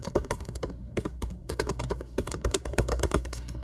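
Typing on a computer keyboard: a rapid, uneven run of key clicks as a line of code is entered.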